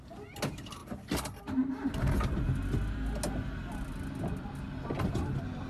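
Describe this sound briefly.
A few knocks.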